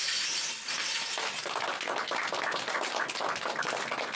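Audience applauding: a dense, irregular clatter of many hands clapping.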